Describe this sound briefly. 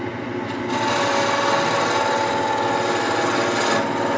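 Gouge cutting a spinning fir spindle on a wood lathe: a rough scraping hiss of wood being peeled off in several long passes, with short breaks between them, over a steady low hum.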